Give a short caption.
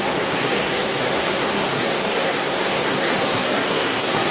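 Waterfall pouring down over rocks: a steady, dense rush of falling water.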